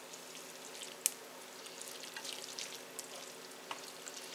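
A spoon stirring spaghetti through a thick, creamy cheese sauce in a skillet: soft, wet squishing and scraping, with two light clicks of the spoon against the pan. A faint steady hum runs underneath.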